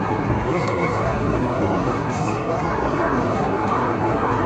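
Steady rumble and rail noise of an MTR M-Train electric multiple unit running, heard inside the passenger car. There are two brief high squeaks, about a second in and again midway.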